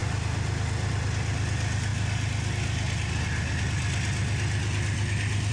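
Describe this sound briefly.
Diesel locomotive of a Metro-North push-pull train running steadily alongside the platform, a deep engine hum.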